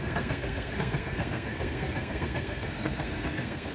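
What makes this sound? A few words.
freight train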